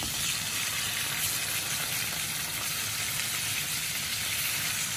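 Pork chops frying in olive oil in a nonstick frying pan, a steady sizzle, as the chops are turned over with tongs.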